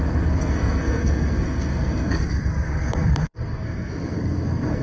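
Wind rumbling on a GoPro's microphone over a steady outdoor street hum, with a few faint clicks. Two sharper clicks come about three seconds in, then the sound cuts out for an instant and comes back weaker.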